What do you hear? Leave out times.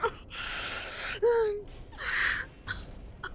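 A woman crying: shaky, breathy sobs and sniffles, with a couple of short whimpers that fall in pitch.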